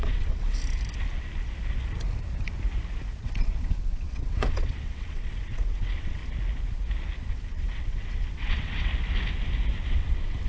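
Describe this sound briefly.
Wind buffeting the camera microphone over water lapping against a plastic kayak hull, with a few short knocks.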